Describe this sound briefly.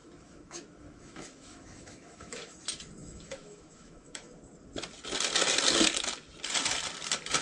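Packaging crinkling and rustling as it is handled, in two spells of rough bursts with a few small clicks in the quieter stretch between.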